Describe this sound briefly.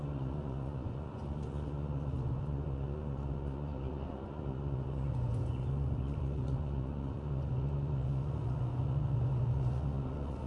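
Steady low motor hum, swelling and easing slightly in level.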